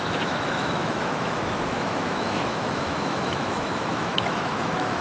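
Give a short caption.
Labrador-mix dog gnawing on a clothespin.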